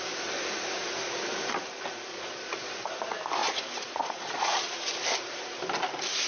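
Plastic bubble wrap crinkling and crackling in irregular bursts as a new ignition coil is unwrapped, over a steady background hiss. A single sharp click comes about one and a half seconds in.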